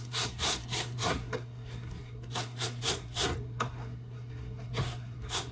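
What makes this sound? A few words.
cordless drill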